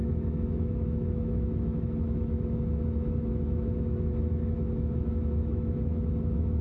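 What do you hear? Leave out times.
Airbus A319 jet engines and airflow droning inside the cabin by the wing, a steady loud drone with several held tones.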